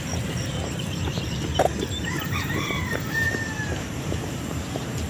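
A rooster crowing once, a drawn-out call that rises and then holds about halfway through, over a steady low rumble. A single sharp knock comes about one and a half seconds in.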